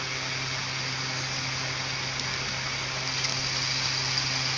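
Steady low hum and hiss, with a couple of faint ticks from a small screwdriver driving screws into a handheld radio's circuit board, about two and three seconds in.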